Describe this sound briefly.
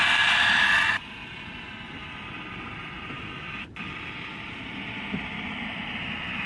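OO gauge model Class 66 diesel locomotives running on track: a whine of several pitches over a low rumble, growing louder as the first loco nears.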